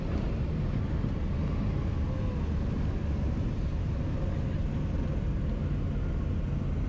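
Propeller engines of a small twin-engine plane running steadily, heard from inside the cabin as it rolls along the runway after touchdown, a constant low drone.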